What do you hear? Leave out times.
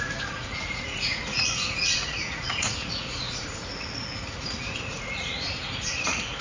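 Small birds chirping in short calls over steady low background noise.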